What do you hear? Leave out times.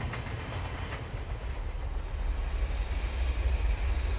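Container freight wagons passing at speed, wheels clattering steadily over the rail joints.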